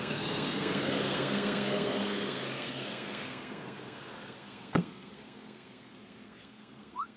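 A vehicle passing by: an even rush of engine and tyre noise that swells and then fades away over the last few seconds. A single sharp click about four and a half seconds in.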